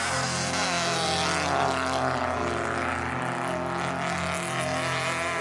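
Maruti Esteem rally car launching from the flag start and accelerating away hard on a dirt track, engine revving.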